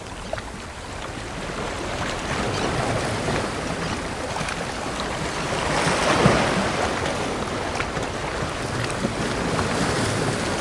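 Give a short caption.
Sea waves washing onto a rocky shore.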